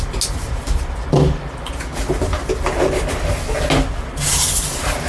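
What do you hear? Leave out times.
Cardboard box being unsealed and opened by hand: a serrated folding knife slitting the seal stickers, and the lid knocking and sliding off. It is heard as scattered sharp taps and knocks with a brief brushing sound, over a low steady hum.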